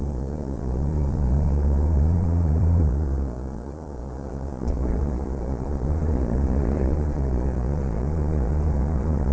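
A car driving at speed, heard from inside the cabin: a steady low drone of engine and road rumble. It eases off briefly a few seconds in, then comes back up sharply about five seconds in.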